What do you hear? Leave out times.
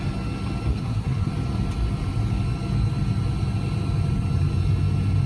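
Cabin noise of a McDonnell Douglas MD-88 taxiing: a steady low rumble from its rear-mounted Pratt & Whitney JT8D turbofans and the rolling airframe.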